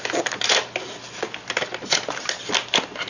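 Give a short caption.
Thin clear plastic protective wrap crinkling in irregular, faint crackles as it is worked off a new Apple iPad.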